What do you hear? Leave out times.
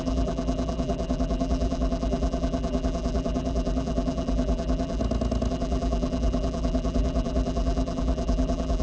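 Loud water pump running steadily inside its enclosure, heard close up: an even motor hum with a fast, fine pulsing.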